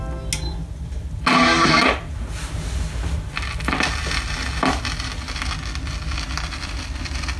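Record player being handled: a loud scraping rustle about a second in as the tonearm and stylus are moved over the vinyl record, then two sharp clicks about a second apart, over a steady low hum.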